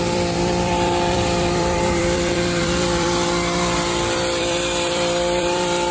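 Brushcutter's small engine running steadily at a constant pitch.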